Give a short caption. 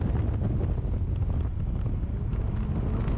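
2006 BMW M5's V10 with a custom Eisenmann exhaust being driven at speed, its engine note faint under heavy wind noise buffeting the microphone.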